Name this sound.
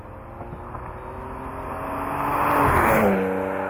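car engine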